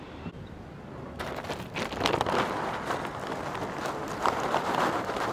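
Newspaper rustling and crinkling in a hand, starting about one and a half seconds in and going on as a dense crackle of small clicks, as food is tipped out of the paper for a cat.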